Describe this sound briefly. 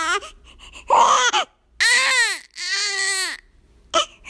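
Infant crying.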